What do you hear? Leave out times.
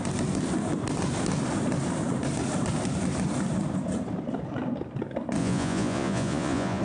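Fireworks going off in a dense, continuous barrage of rapid bangs and crackles.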